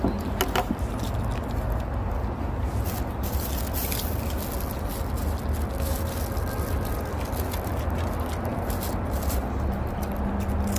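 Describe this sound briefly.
Maltese dog chewing crisp cucumber chunks, with scattered sharp crunches and the crinkle of the plastic bag it noses into, over a steady low background rumble.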